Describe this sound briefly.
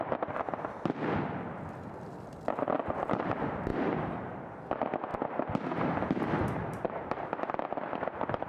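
Daytime fireworks display.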